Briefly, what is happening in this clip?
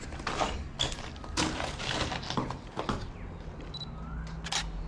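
Irregular crunches and clicks: footsteps on a floor strewn with broken tiles and debris, mixed with the handling of a handheld camera. A steady low hum runs underneath.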